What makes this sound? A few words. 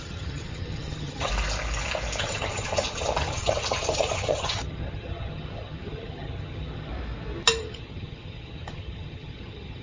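water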